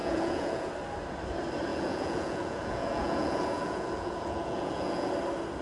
Sound effects > Vehicles
tram-apple-9
tram, tramway, vehicle, outside